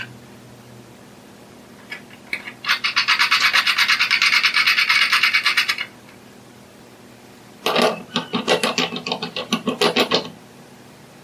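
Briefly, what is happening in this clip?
Steel screws being threaded by hand into the tapped holes of an angle grinder's steel flange nut.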